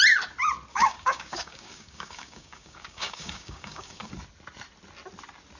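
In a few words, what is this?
puppy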